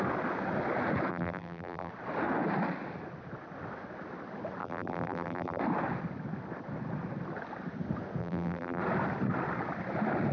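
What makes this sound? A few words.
surf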